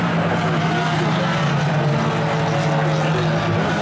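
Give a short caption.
A pack of small budget race cars lapping a short oval track at speed, several engines running at once, their pitches gliding up and down as the cars pass and go through the turns.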